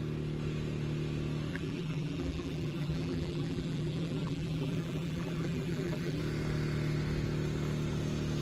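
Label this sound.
engine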